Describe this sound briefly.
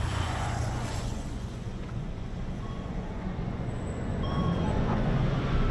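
Road traffic on the street alongside.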